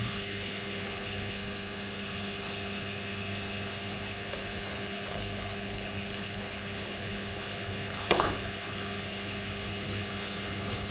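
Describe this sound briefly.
Steady electrical mains hum, with a few brief clicks and knocks.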